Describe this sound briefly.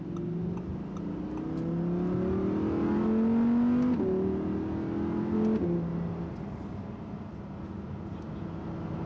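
2018 Audi R8 V10 RWS's 5.2-litre V10 heard from inside the cabin. Its note falls as the car eases off, runs lower while cruising.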